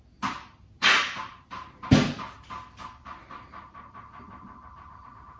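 A ball bouncing on a hard floor: a few separate bounces, the loudest about two seconds in, then a quickening run of smaller bounces that fade as the ball settles.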